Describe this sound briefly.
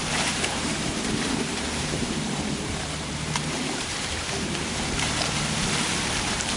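Sharks in a feeding frenzy thrashing at the surface: a steady splashing hiss of churned water, with a low steady machine hum underneath.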